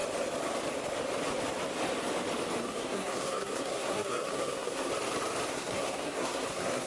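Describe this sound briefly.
Rental go-kart running flat out around a track, heard from on board; its pitch rises and falls repeatedly with the throttle through the corners.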